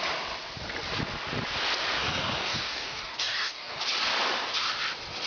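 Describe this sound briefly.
Surf washing onto a sandy beach as a steady rush of noise.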